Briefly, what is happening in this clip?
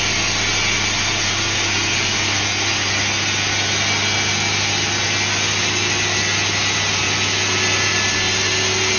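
Bosch WAE20462TR front-loading washing machine in its final spin: a steady low hum with a faint whine that slowly rises in pitch, growing slightly louder as the drum speeds up.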